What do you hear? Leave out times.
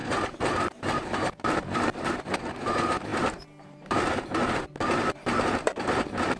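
Electric sewing machine stitching zigzag through braided rope, its needle running in a fast, even chatter.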